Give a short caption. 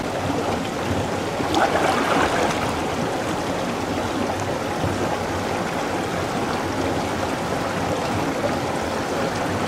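Shallow river water flowing steadily, with a few brief louder swishes of water as someone wades through it.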